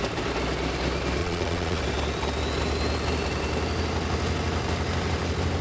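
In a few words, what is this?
radial aircraft engine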